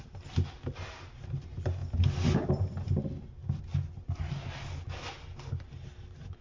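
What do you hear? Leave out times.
Handling noise of a leather strap being worked through the loops of a leather climbing-spike pad.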